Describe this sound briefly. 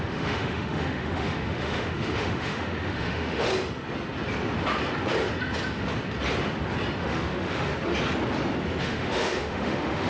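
A long freight train's wagons rolling past at low speed, wheels rumbling and clattering over the rails.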